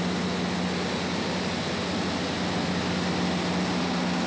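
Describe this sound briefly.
Caterpillar C15 inline-six diesel generator set running steadily at constant speed, a loud even engine drone with a steady hum.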